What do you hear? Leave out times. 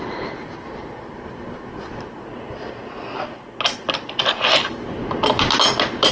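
Plastic LEGO bricks clicking and clattering as hands sift through a pile of loose pieces and press them onto a model.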